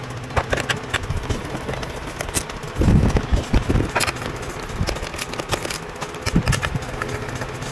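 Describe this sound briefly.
Scattered small clicks and a few low knocks: a screwdriver working screws out of a laptop's plastic underside, with screws and the case handled by hand.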